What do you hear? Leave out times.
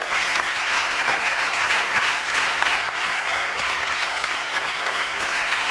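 Audience applause: dense, steady clapping from a full room.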